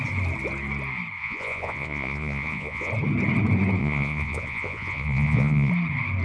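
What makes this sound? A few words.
ambience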